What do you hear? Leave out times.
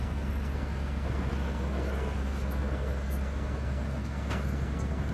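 Heavy diesel engine running steadily.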